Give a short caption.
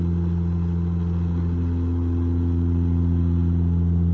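Turboprop airliner's propeller and engine drone heard inside the cabin: a loud, steady low hum with overtones.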